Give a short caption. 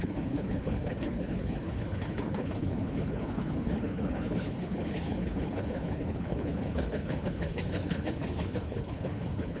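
Covered hopper cars of a long freight train rolling past, steel wheels clacking over the rail joints in a steady rumble.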